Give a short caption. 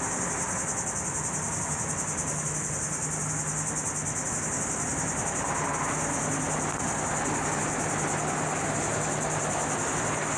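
Steady, high-pitched insect chirring throughout.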